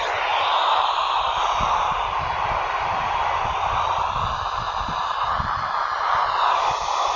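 FM receiver noise from a Kenwood TH-D72A handheld radio's speaker mic: a steady, loud hiss of static with squelch open on the SO-50 satellite downlink, the satellite's signal not coming through clearly.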